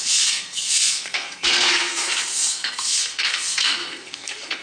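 A straw broom swept in repeated swishing strokes over a wet stone floor during floor washing, with a metal pail knocking and clattering; the loudest stroke, opening with a knock, comes about one and a half seconds in.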